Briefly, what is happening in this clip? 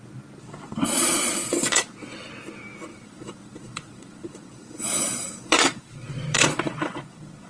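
Handling noises at a craft table: sharp clicks of small tools and pieces set down or tapped on the tabletop, between short hissing rushes.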